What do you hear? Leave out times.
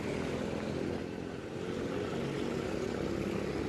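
Motor scooter engine running steadily while riding through city streets, over a continuous rush of wind and road noise.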